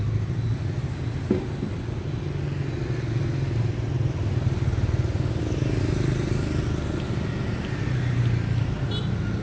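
Motor scooters passing on the street: a steady low rumble of engines and tyres, with one rising-and-falling pass midway.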